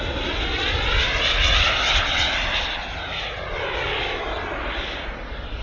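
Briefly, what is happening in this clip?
Kingtech K45 turbine of an A-10 Warthog RC jet model in a flypast.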